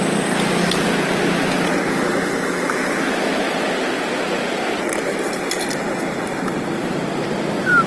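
Steady outdoor background noise, like wind or distant traffic, with a faint click about half a second in and a brief high chirp near the end.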